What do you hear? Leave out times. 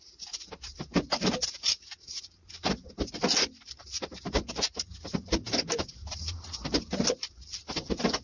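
Slide hammer pulling on pins welded to the steel roof of a 1953 Chevy 3100 cab: a run of sharp, irregular metal knocks as the roof dents are pulled out.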